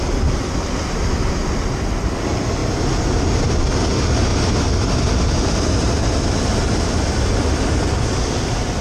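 Wind buffeting the microphone over the steady wash of sea surf breaking against rocks, swelling about three and a half seconds in.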